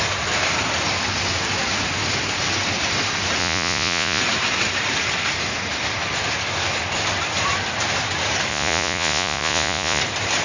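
Steady fairground din: a constant low mechanical hum and rumble from running machinery, with a crowd's voices mixed in.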